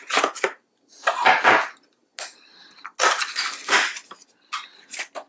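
Small white paperboard box being pried and torn open by hand: crackling, scraping rustles in several bursts, then a few short clicks near the end.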